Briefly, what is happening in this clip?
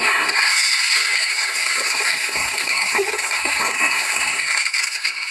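A toilet flushing.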